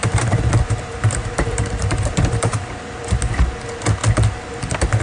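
Computer keyboard typing: a run of quick, irregular keystrokes as a login email and password are entered.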